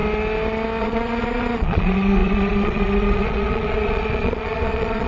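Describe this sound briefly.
125cc two-stroke superkart engine at racing speed, recorded on board: its pitch climbs through each gear and drops sharply at each upshift.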